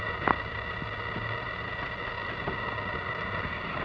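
A light metallic click about half a second in as a seat-rail bolt is handled, against a steady faint high-pitched hum.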